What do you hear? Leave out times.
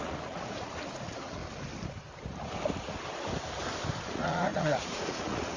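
Sea waves surging and splashing against concrete breakwater blocks, mixed with wind buffeting the microphone.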